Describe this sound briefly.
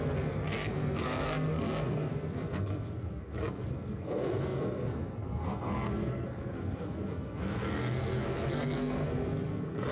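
Monster truck's supercharged V8 engine running and revving across the arena, rising and falling, with several louder surges.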